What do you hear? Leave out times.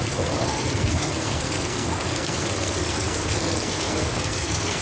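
Heavy rain falling steadily.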